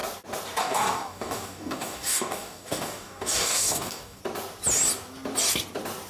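Milking machine in a parlour, its strokes coming about twice a second, with rubbing and clattering as the milking cluster and teat cups are handled at a cow's udder. The loudest sound is a sharp hiss about four and a half seconds in.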